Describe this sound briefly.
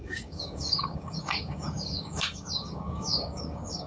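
Small birds chirping in quick runs of short, high notes. Several sharp clicks come through.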